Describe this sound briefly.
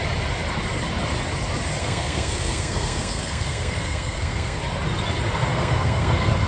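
Electric train approaching.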